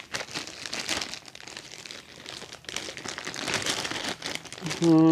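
Clear plastic bag holding a diagnostic adapter cable being handled, crinkling and rustling irregularly. Near the end, a man's voice holds a steady, loud 'hmm'.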